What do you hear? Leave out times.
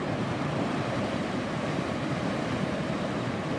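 River rapids: white water pouring over a rock ledge in a steady, even rush.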